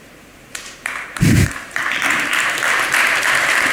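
Near quiet at first, then scattered first claps and a short low thud about a second in, before a hall audience breaks into steady applause that keeps going.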